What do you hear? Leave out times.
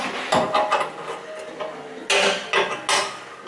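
Metal clanking and clattering as a rusty steel moped seat base and a spanner are handled on a steel workbench. A few light rattles come first.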